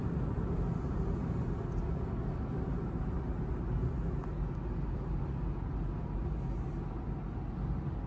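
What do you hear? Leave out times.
Cabin sound of a 2012 Honda Civic cruising at highway speed: steady tyre and road rumble with the engine running underneath.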